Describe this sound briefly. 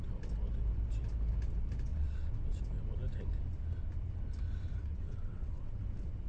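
Road noise inside a moving vehicle: a steady low rumble of engine and tyres.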